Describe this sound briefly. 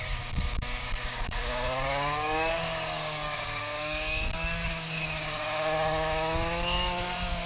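Handheld engine-driven crop cutter (brush-cutter type) running hard while cutting standing grain stalks.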